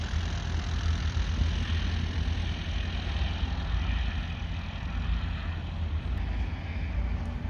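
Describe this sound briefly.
Airbus H145 helicopter running close by.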